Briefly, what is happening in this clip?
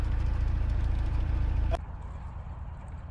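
Narrowboat engine running steadily at cruising speed, a loud low chugging close by.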